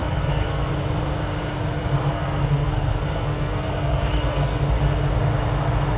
old elevator, naples. via della quercia
Naples, Italy